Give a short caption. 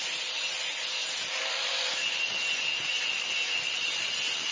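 Handheld angle grinder running with a steady whine, its disc grinding the steel blade of a sickle with a harsh, rasping hiss.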